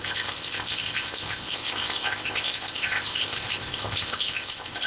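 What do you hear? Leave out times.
Battered eggplant and green vegetable tempura deep-frying in a pot of hot oil: a steady, dense sizzle with fine crackling.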